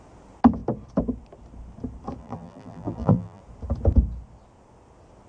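A squirrel's feet knocking and scrabbling on a hollow plastic bin lid as it lands, snatches peanuts and leaps off. It makes a run of thumps and taps over about four seconds, the loudest as it lands and again near the end.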